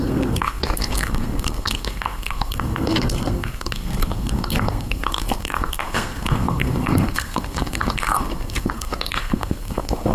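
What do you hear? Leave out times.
Close-miked wet tongue and mouth sounds: dense, irregular clicks and smacks.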